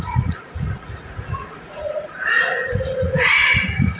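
Clear plastic polythene sleeves holding drawings rustling and clicking as hands leaf through a stack of sketches. A faint pitched sound lasting about a second and a half comes in from a little over two seconds in.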